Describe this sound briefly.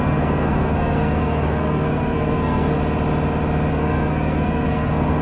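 Diesel engine running steadily at a constant speed with a buzzy drone, powering the hydraulics of a Multitel J340TA truck-mounted boom lift while the raised boom moves.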